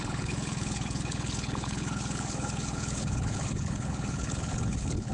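Boat motor running steadily at low speed with an even low hum, over a steady hiss of water against the hull. There are a couple of louder low swells around the middle and near the end.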